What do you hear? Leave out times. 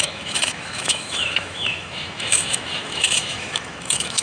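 Kitchen knife cutting a red onion held in the hand, a string of crisp, sharp cuts at an uneven pace.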